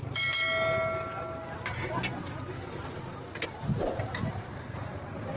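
A metal spatula clanks against metal cookware on a street-food griddle, ringing for about a second and a half. Scattered clicks and knocks of the spatula follow as the fried liver is scooped onto the bun.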